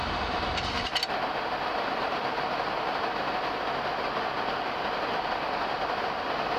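Steady rushing cockpit noise of a Boeing 737 MAX on final approach with gear down and flaps extended. A couple of brief clicks about half a second in, after which the low rumble falls away.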